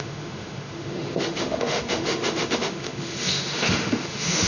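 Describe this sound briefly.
A drawing tool rubbing on paper in fast back-and-forth colouring strokes, in runs broken by brief pauses.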